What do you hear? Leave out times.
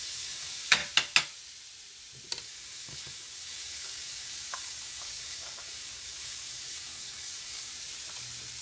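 Frozen mixed vegetables and minced garlic sizzling steadily in butter in a wok.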